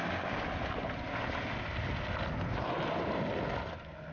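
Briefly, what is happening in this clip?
Ineos Grenadier 4x4 engine working under load as it claws up a rutted, rocky climb without its cross-axle lockers. Tyres crunch and scrabble on loose stones, with scattered clicks of gravel.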